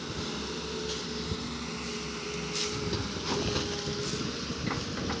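Tata Hitachi EX210 tracked excavator's diesel engine running under load as it swings its boom and works its hydraulics, a continuous low rumble with a steady tone over it.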